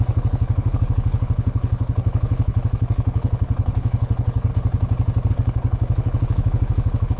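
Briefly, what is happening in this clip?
Honda Foreman ATV's single-cylinder four-stroke engine idling steadily while the machine stands still.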